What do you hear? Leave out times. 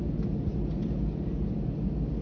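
Steady low rumble and hum of an Airbus A320-family airliner's jet engines and airframe, heard inside the cabin as it taxis, with a few faint rattles.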